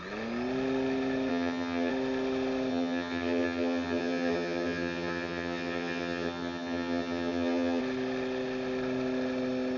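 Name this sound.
model airplane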